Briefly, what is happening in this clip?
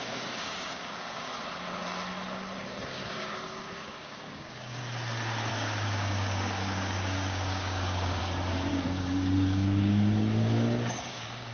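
Cars driving past one after another on a wet race track, their engines rising and falling in pitch as they brake and accelerate through the corners, over a steady hiss of tyres on the soaked tarmac.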